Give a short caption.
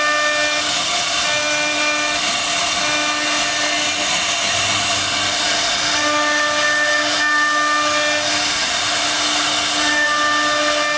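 CNC router spindle running and carving a wood panel: a steady whine over a loud cutting hiss.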